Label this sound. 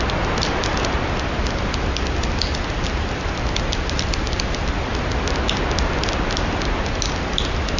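crackling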